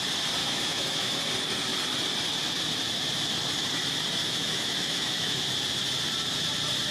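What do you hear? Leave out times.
Steady high-pitched insect drone with a hiss, holding one pitch throughout.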